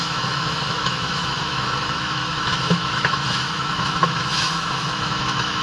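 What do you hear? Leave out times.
Pressure washer's engine running steadily.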